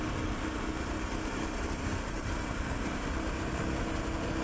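Motorcycle riding at a steady speed: an even engine drone mixed with wind and road noise.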